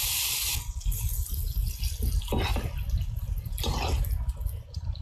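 Loud frying sizzle from mutton and vegetables in a large pan over a wood fire, cutting off abruptly about half a second in; after that it is quieter, with a few short swishes of the cooking.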